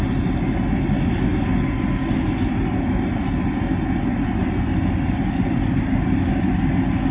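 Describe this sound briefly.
Container ship's diesel engine and propeller giving a steady low rumble with a constant hum as the ship passes close by under way.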